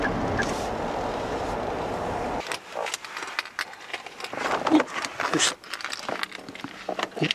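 Steady road and engine noise inside a kei camper van's cabin while driving, cutting off about two and a half seconds in. Then soft rustling and scattered light clicks as quilted insulating shades are fitted over the windshield and side windows.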